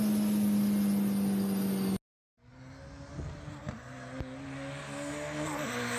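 Car engine held at steady high revs, heard from inside the cabin. After a sudden cut, cars speed toward the listener along a road, their engine note building and rising in pitch as they near.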